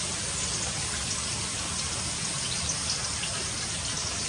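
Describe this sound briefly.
Steady hiss of running water, like a nearby trickle or stream, with faint high ticks scattered through.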